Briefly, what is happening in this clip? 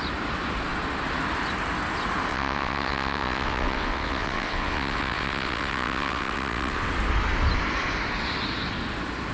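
Airbus A340-313's jet engines running steadily at taxi power, a continuous rushing noise over a deep rumble.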